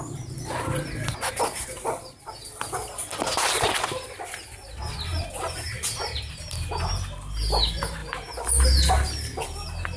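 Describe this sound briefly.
Birds calling, with many short high chirps throughout, among them fowl such as chickens, and a few sudden knocks or rustles.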